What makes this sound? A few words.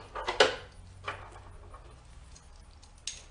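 hand tools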